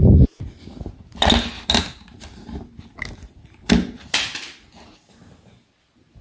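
A dull thump, then a few sharp cracks and clicks with scraping between: a screwdriver prising and snapping plastic and nickel strips off the 18650 cells of a DeWalt Flexvolt battery pack.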